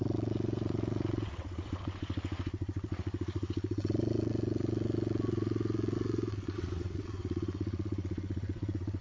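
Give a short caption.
Small air-cooled four-stroke single-cylinder pit bike engine with an aftermarket full exhaust, running steadily at a low, even throttle as the bike rides a gravel dirt track.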